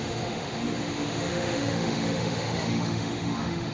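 A steady, even hum of an engine running, with a constant rush of background noise.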